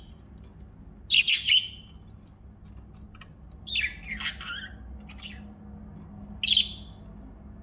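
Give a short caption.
Pet budgerigars chirping in short, irregular bursts with brief pauses between them.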